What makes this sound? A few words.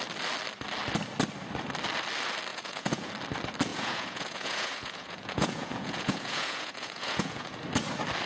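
fireworks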